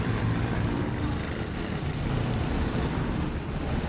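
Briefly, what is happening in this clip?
Busy city street traffic running steadily.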